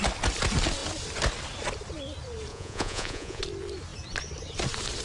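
Wet clothes being scrubbed and beaten by hand in a washtub, a series of sharp slaps at uneven intervals, with a low wavering coo going on behind.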